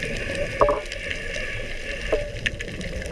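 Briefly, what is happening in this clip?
Muffled underwater sound heard through a camera's waterproof housing: a low watery rumble with scattered sharp clicks.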